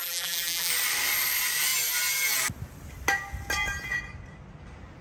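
Power tool cutting steel on the Jeep's frame, a steady harsh noise that stops suddenly about two seconds in. Two sharp metal clanks follow, each ringing briefly, over a low rumble.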